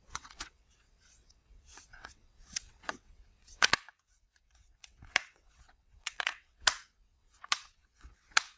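Plastic back cover of an Acer Iconia One 10 tablet being pressed on by hand, its clips snapping into place in a string of about a dozen sharp clicks, the loudest about three and a half seconds in.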